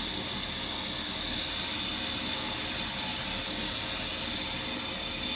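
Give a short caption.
Hurco five-axis CNC milling machine running a chamfering pass in an Inconel block: steady spindle whine and machine hum while the trunnion table tilts and rotates the part.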